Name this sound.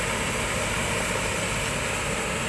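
excavator engine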